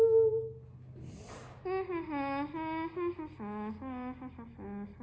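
A girl humming a short tune with her mouth closed while she works: one long held note at the start, a breath, then a string of short notes stepping up and down.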